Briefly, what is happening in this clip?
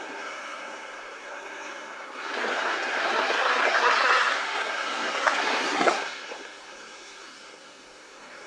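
Small ocean waves breaking and washing up a sandy beach.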